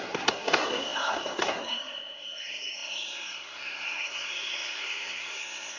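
A few last strikes on duff frame drums with a shout, then about two seconds in a steady crackling applause with several high, steady tones over it that step up in pitch.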